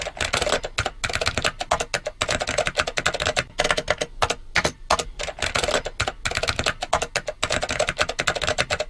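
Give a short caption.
Rapid, continuous computer keyboard typing: a steady stream of key clicks with a few louder clacks scattered through.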